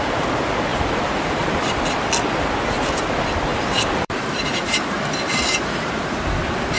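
A large knife blade shaving thin slices off a peeled daikon radish: short, sharp scraping strokes every half second to a second, over a steady background hiss.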